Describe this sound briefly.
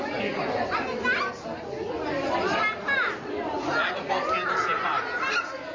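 Many voices of children and adults talking over one another at once, a steady busy chatter with no single speaker standing out.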